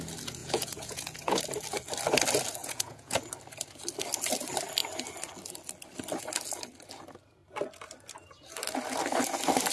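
Plastic toy trucks rolling over gritty ground and plastic sheeting, the wheels crunching and rattling with many small clicks, with a brief lull about seven and a half seconds in.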